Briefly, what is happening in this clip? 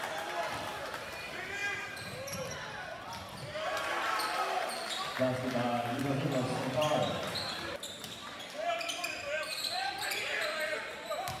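Basketball game in a large gym: spectators talking nearby while the ball is dribbled on the hardwood court, with scattered knocks.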